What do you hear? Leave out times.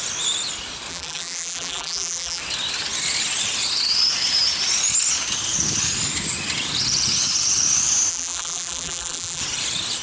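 Electric 1:8-scale RC race cars lapping an asphalt track, their motors and drivetrains giving a high whine that rises as they accelerate and falls as they brake into corners, over and over.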